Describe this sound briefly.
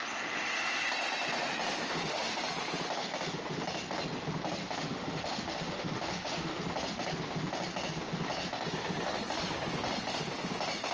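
Long container freight train hauled by an electric locomotive passing at speed, its wagon wheels clacking in a steady rhythm over the rail joints.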